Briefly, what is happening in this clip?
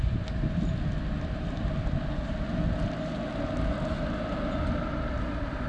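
Tesla Model 3 creeping up a driveway at low speed.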